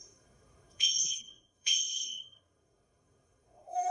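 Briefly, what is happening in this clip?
An African grey parrot makes a string of separate whistles and calls.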